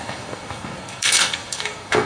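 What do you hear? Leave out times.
Irregular metal clinks and knocks from tools and hardware being handled on a drift trike's frame during assembly, a dozen or so sharp hits.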